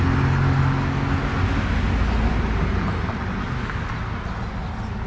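A motor vehicle going past on the road: a steady engine hum with road noise, loudest at the start, the hum dropping away about one and a half seconds in and the noise fading after it.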